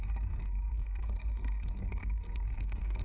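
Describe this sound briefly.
Heavy wind rumble on the microphone and the rattle of a mountain bike rolling fast down a dirt singletrack, with a few sharp knocks from bumps in the trail.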